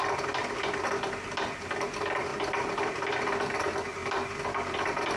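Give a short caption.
Wooden plywood gear train of a scroll-sawn gear clock spinning freely with no pallet or pendulum fitted, the wooden teeth meshing in a continuous rapid, irregular clicking and rattling over a steady hum. The free run is a test of how the hand-cut gears mesh and turn.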